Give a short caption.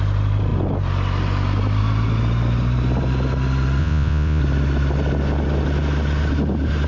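Honda CBR650R's inline-four engine running steadily at low revs as the motorcycle rolls slowly, heard from the rider's seat.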